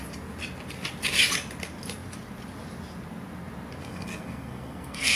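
Small cardboard box and a metal perfume spray valve being handled: two brief scraping rustles, one about a second in as the valve comes out of the box and a louder one near the end.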